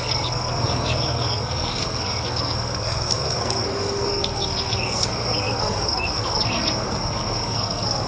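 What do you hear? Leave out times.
A steady, high, unbroken insect trill, cricket-like, with many short quick chirps scattered over it.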